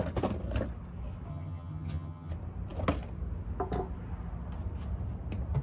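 A handful of separate light clicks and knocks, like hands handling parts, over a steady low hum.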